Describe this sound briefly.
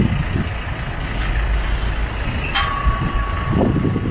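Low, uneven rumble of traffic and engines.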